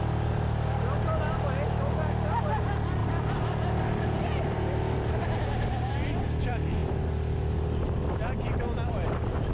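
Small outboard motor on an inflatable dinghy running steadily at speed, a constant low engine drone with no change in pitch.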